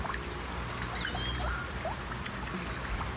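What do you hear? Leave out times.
Light rain pattering as many small irregular ticks over a low steady rumble, with a few short high squeaks scattered through it.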